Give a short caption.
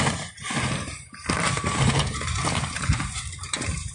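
Remote-controlled plow cart at work: its blade scrapes and crunches through snow over pavement.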